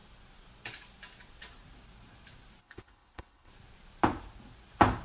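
Small clicks and knocks of metal CNC kit parts being handled and fitted together: a few faint ticks, then three sharp clicks about a second apart near the end.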